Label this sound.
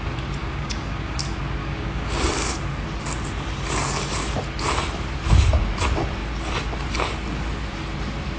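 slurping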